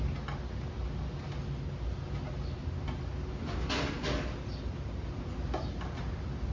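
Masking tape being picked and peeled off a freshly painted panel: scattered short rasps and ticks, the longest rip about three and a half seconds in, over a steady low hum.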